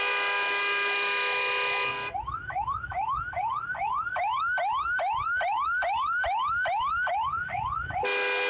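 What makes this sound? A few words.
siren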